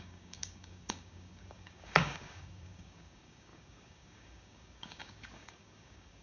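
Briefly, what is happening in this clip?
Small plastic Lego pieces clicking as they are set down and nudged on a wooden tabletop.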